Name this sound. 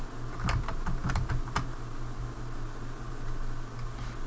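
computer keyboard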